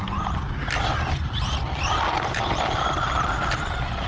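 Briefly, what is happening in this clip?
Hosim 1:16 RC monster truck's brushed electric motor and gear drivetrain whining as it drives, the whine swelling and fading several times as the truck speeds up, passes and slows, over a steady low rumble.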